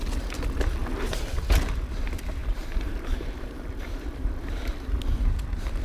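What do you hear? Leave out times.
Mountain bike descending a dirt and rock trail, heard from a bike-mounted action camera.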